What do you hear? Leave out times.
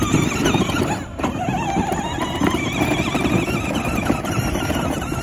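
Children's battery-powered ride-on ATV running: its electric drive motors and gearbox whine, wavering in pitch, while the plastic wheels roll over a dirt path.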